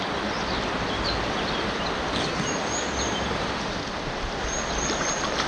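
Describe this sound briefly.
Steady rush of river water flowing over stones.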